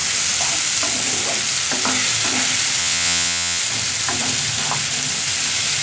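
Raw green mango pieces sizzling in hot mustard oil in a frying pan, stirred with a wooden spatula that scrapes and taps the pan a few times.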